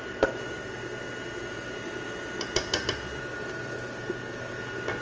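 Stand mixer with a paddle attachment running on low speed, a faint steady whine, as banana mixture is poured into the batter. A few light metallic clicks from the stainless steel bowls, once about half a second in and several around three seconds in.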